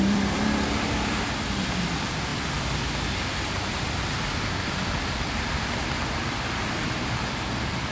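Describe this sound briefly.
Steady rain falling.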